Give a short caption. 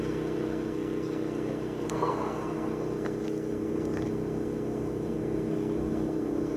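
Bow-mounted electric trolling motor running with a steady hum, with a few sharp knocks over it.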